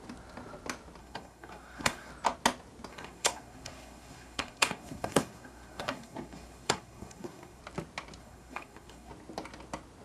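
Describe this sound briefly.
Irregular light clicks and taps of a small screwdriver working screws out of a portable power station's plastic case, with the screws being handled.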